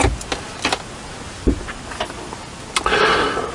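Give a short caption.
Crocodile-clip test leads being unclipped from a small audio output transformer's solder tags and set down.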